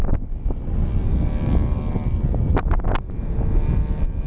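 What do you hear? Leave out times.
Propeller plane's engine running overhead, its note shifting in pitch as the plane manoeuvres, under heavy wind buffeting on the microphone.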